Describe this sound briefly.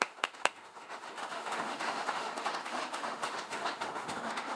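Audience applauding.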